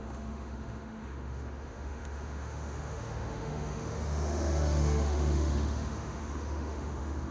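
Road traffic: a car passing by on the road alongside, swelling to a peak about four and a half seconds in and then fading, over a steady low rumble. The sound cuts off suddenly near the end.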